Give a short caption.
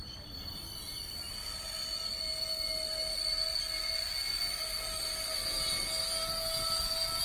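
Hooded freight wagons rumbling slowly past.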